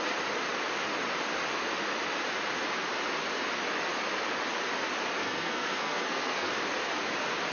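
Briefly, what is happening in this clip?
Waterfall cascading over rocks into a stream: a steady, even rush of falling water.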